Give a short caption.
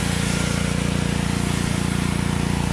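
Pressure washer running steadily, its motor humming under the hiss of the water spray as it rinses a truck.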